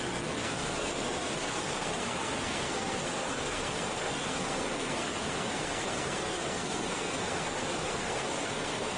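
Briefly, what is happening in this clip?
Steady rush of a mountain stream running over rocks.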